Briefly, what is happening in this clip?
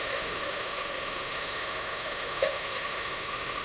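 Tomato masala sizzling steadily in a pressure cooker while soaked rice is tipped in on top of it.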